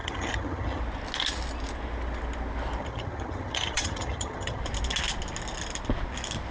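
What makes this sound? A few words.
carabiners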